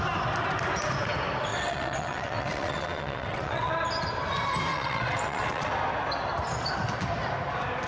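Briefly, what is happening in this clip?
Indoor volleyball play in a large gym: sharp smacks of hands on the ball and balls bouncing on the hardwood floor, mixed with players' shouts and chatter that echo through the hall.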